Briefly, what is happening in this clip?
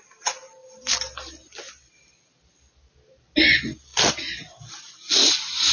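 Denim jeans being picked up, unfolded and shown to the phone, heard as a string of brief rustles and swishes of cloth with handling bumps.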